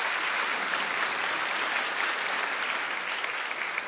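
An audience applauding: dense, steady clapping.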